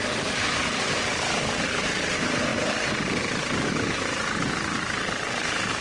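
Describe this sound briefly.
Eurocopter EC135 helicopter's twin turbines and rotors running at flight power as it lifts off and hovers just above the grass: a steady, loud turbine whine mixed with rotor noise and its ducted Fenestron tail rotor.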